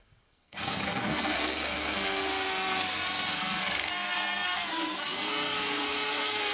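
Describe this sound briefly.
Electric drill spinning a square wooden stick against a clamped chisel, which shaves it round into a dowel: motor whine with the scrape of the blade on the wood.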